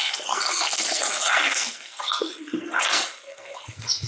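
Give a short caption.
Whole fish deep-frying in hot oil in a wok: a steady crackling sizzle, with scattered clicks and scrapes of a metal spoon against the pan.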